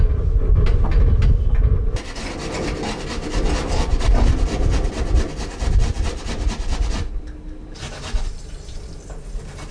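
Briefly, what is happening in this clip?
Low thumps and handling noise.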